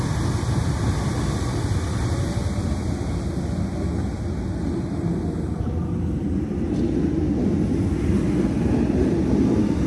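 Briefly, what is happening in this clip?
Sydney Trains double-deck electric train running past the platform.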